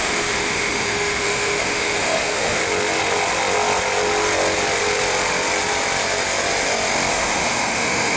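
DeWalt Atomic 20V Max one-handed reciprocating saw running steadily, its 18-TPI blade cutting through 3-inch PVC pipe.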